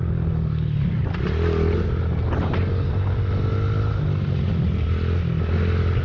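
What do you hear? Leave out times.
Dirt bike engine heard close up from an onboard camera while riding a trail, its pitch rising and falling over and over with the throttle and gear changes.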